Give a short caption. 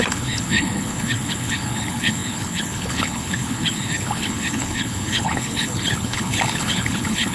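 Hands groping and sloshing in shallow muddy water.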